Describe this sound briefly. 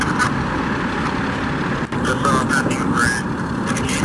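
Steady engine rumble of heavy equipment and trucks running, with indistinct voices talking now and then.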